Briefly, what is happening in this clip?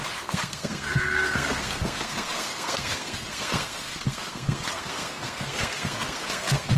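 A group of piglets feeding on fresh Madre de agua leaves: continual chewing and rustling of leaves.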